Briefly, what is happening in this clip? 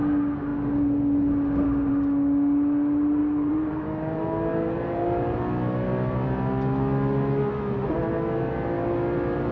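Porsche 997 GT3 RS Mk2's naturally aspirated 3.8-litre flat-six, heard from inside the cabin under hard acceleration. It climbs in pitch through the gears.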